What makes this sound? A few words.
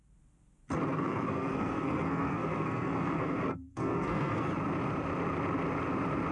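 quadcopter motors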